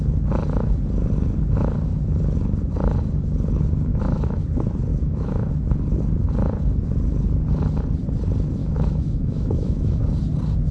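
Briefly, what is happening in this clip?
Cat purring steadily while being stroked, a low continuous rumble.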